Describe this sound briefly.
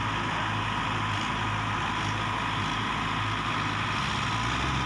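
Mahindra 555 DI tractor's diesel engine running steadily while the tractor is stuck in deep mud.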